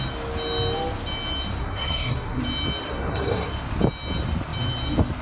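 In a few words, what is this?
truck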